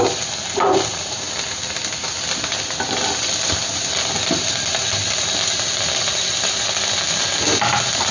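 Diced vegetables sizzling in butter in a non-stick wok as they are stir-fried on high flame, with a wooden spatula scraping and tapping the pan now and then. A sharper knock comes about half a second in.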